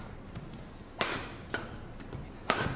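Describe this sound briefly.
Badminton rally.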